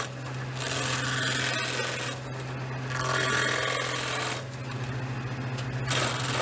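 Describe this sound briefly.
A sawmill machine with a circular saw blade and spiked feed rollers running with a steady hum.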